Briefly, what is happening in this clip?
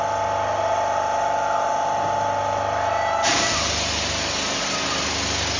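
Airless paint sprayer running with a steady motor whine.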